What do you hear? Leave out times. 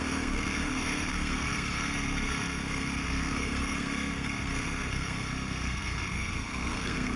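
Suzuki DR-Z400's single-cylinder four-stroke engine running under way on a dirt track, picked up at the rider's helmet.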